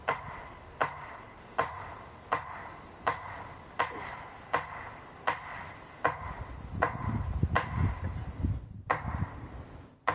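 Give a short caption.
Hammer driving a sharpened wooden stake into the ground.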